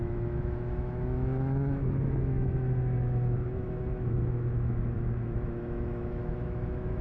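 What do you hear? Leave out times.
Stock exhaust of a 2021 Triumph Speed Triple 1200 RS's inline three-cylinder engine under way. The engine note climbs and eases off several times, with a few sudden drops in pitch along the way.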